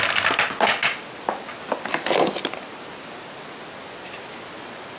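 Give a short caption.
Plastic parts of an Electrolux Ultra Silencer Green vacuum cleaner being handled with the motor off: scattered clicks, knocks and short rattles, some in quick clusters.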